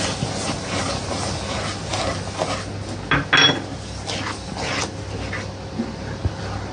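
Sugar poured into a pan of simmering vermicelli with a soft, steady hiss that stops about two and a half seconds in. A wooden spatula then stirs it in, knocking sharply twice against the pan, followed by a few lighter taps and scrapes.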